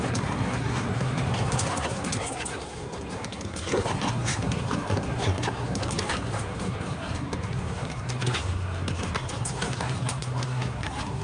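Several dogs' paws and claws tapping and knocking on a wooden play platform as they move around, irregular clicks over a steady low hum.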